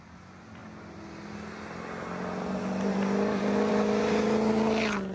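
Built Ford 6.0 Powerstroke diesel pickup with a 10-blade KC turbo accelerating towards and past, its engine and turbo growing steadily louder. About four and a half seconds in it goes by, and the pitch and level drop sharply.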